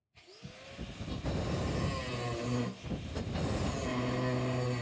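Handheld angle grinder starting up with a rising whine, then grinding a metal sword blade with a harsh, steady grinding noise over the motor's hum; it eases for a moment about three seconds in.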